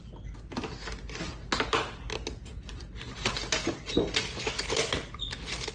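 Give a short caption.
Tape measure handled by a capuchin monkey: irregular clicks, rattles and scrapes of the steel blade and plastic case as the blade is worked and pulled out, in several clusters with short pauses between.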